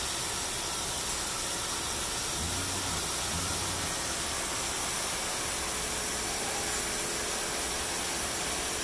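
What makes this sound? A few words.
grinder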